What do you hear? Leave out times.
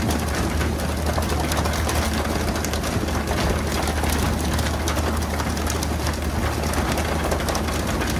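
A fishing boat's engine running steadily with a low hum, under a constant hiss of water spray and splashing around the hull.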